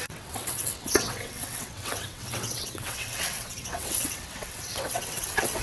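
A young elephant shifting in its pen of wooden rails, its trunk against a rail: faint scattered knocks and rustles, with a sharper click about a second in and another near the end.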